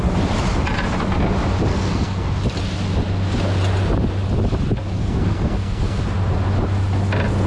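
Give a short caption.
Fishing panga's outboard motor running steadily at speed, a constant low hum, under the rush of water along the hull and wind buffeting the microphone.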